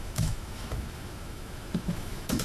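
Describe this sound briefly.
Typing on a computer keyboard.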